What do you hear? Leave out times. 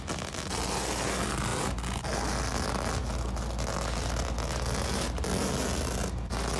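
Masking tape being peeled off a spray-painted picture, a long ripping tear that runs on with a few short breaks between pulls.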